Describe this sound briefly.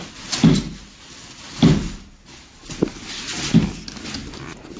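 Knocks and thumps of an exercise machine's packed parts and its cardboard box being handled on a laminate floor.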